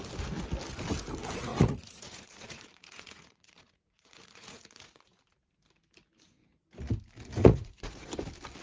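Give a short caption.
Cardboard box and clear plastic bags being handled while unpacking: irregular bursts of crinkling plastic and cardboard rubbing and scraping, broken by quiet pauses, with a few sharp knocks from parts and box flaps.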